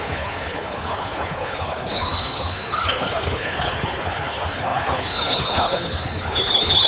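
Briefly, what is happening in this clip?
Gym hubbub: many voices chattering in a large echoing hall, with a basketball bouncing on the hardwood floor.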